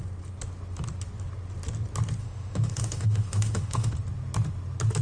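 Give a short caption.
Typing on a computer keyboard.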